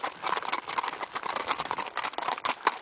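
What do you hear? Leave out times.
A gaited horse's hooves clip-clopping on a dirt track in a quick, even rhythm, heard close up from the saddle.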